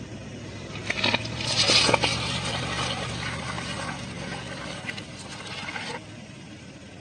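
Car tyre rolling over and crushing pineapple-shaped objects on concrete: a run of crackling and crunching with sharp snaps, loudest about one and a half seconds in, that stops suddenly about five and a half seconds in.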